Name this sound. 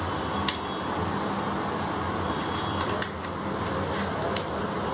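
wire connector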